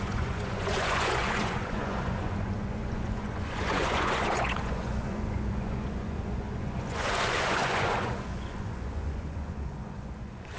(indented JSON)
{
  "title": "Jumeira 3 - Dubai - United Arab Emirates - DXB Jumeira Beach 6AM",
  "date": "2011-10-23 06:35:00",
  "description": "Recorded with my H4n, a boat passed by and provided some nice ways which you can hear moving from left to right.",
  "latitude": "25.19",
  "longitude": "55.23",
  "altitude": "13",
  "timezone": "Asia/Dubai"
}